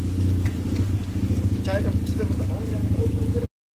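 The engine of an Afghan-built sports car idling with a steady low hum, with voices nearby, until the sound cuts off suddenly near the end.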